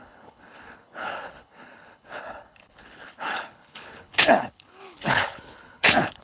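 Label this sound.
shovel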